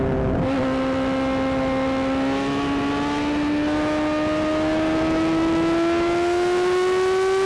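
Onboard sound of an F1000 formula car's 1000 cc motorcycle-derived engine under power. The engine note drops once, about half a second in, at a gear change, then climbs steadily as the car accelerates.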